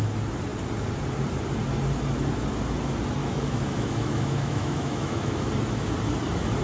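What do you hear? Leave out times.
Dodge Challenger R/T's 5.7 L HEMI V8 running at low speed as the car rolls slowly forward, a steady low rumble echoing off the concrete of a parking garage.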